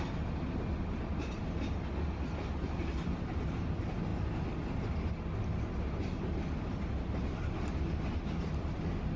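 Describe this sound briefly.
Freight train of tank cars rolling steadily past, heard from inside a car: a continuous low rumble of steel wheels on rail, with scattered clicks of wheels passing over rail joints.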